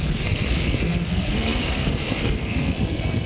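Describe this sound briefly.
RC desert buggy driving fast over sand dunes, heard from its own onboard camera: a steady rush of running noise that is heaviest in the low end.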